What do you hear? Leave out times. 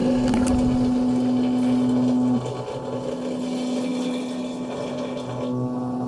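Capsule espresso machine running with a steady pump hum, broken early on by short trains of rapid clicking and later by a hissing stretch while milk is steamed.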